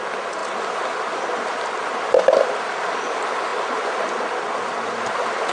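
Shallow mountain stream running over a pebble bed, a steady even wash of water noise. Two sharp knocks come a split second apart about halfway through.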